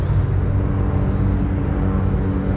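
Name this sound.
boat motor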